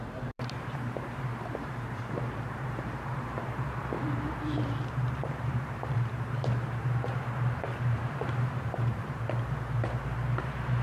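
Footsteps approaching at about two steps a second, growing louder, over a steady low background hum.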